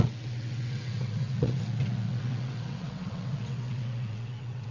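A loud thump about a quarter second in as a JBL EON712 loudspeaker cabinet is set down on its cardboard box, then a lighter knock about a second and a half later as it is settled. A steady low hum runs underneath.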